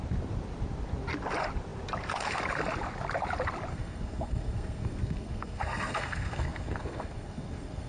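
A hooked bass splashing at the surface beside the boat as it is fought in, in two bouts, about 1.5 seconds in and again about 5.5 seconds in. Wind rumbles on the microphone throughout.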